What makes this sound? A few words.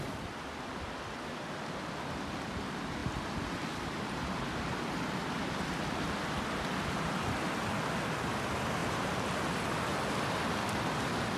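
creek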